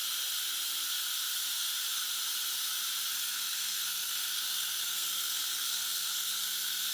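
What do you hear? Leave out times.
Steady, unbroken hiss of dental equipment at work in the mouth during a filling: the suction tip drawing air and water alongside the high-speed drill at the tooth.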